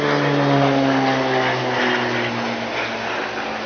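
Extra aerobatic monoplane's six-cylinder piston engine and propeller passing close by. The drone is loudest about a second in and falls steadily in pitch as the aircraft goes past, then settles into a fainter, lower drone.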